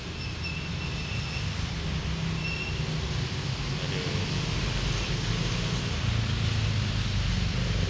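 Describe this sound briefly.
Steady road traffic.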